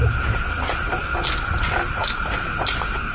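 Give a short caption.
Close-miked eating sounds: chewing and small wet mouth clicks and smacks, scattered irregularly, as rice and fried fish are eaten by hand. A faint steady high-pitched tone sits behind them.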